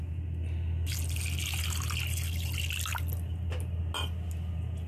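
Water being poured into a kadai of fried spiced potatoes and stirred in with a metal spoon, the spoon clicking sharply against the pan a couple of times in the second half.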